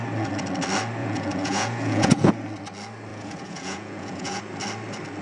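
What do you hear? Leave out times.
Car exhaust at the tailpipe as the engine is revved again and again with the gas pedal, the revs rising and falling.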